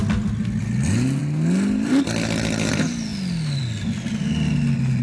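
Twin-turbo 427-cubic-inch LT2 V8 with Garrett G35-900 turbos, idling, then a single throttle blip. The revs climb for about a second, fall back over the next two, and settle to idle. As the revs drop, a high turbo whistle winds down in pitch.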